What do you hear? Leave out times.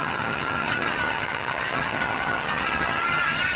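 Cyclone 250 W, 24 V bottom-bracket motor whining as it drives the trike's chainset.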